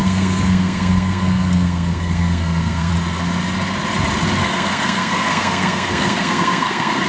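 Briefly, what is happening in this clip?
Kubota DC-70 combine harvester's diesel engine and threshing gear running steadily while it cuts rice: a continuous low hum that shifts a little in pitch and level a few times.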